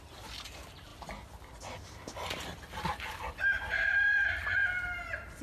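A rooster crowing once, a single long call held steady about three and a half seconds in, tailing off slightly at the end.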